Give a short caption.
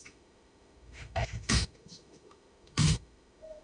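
About nine sharp, irregularly spaced clicks and taps of hands handling an opened laptop's case and internal parts.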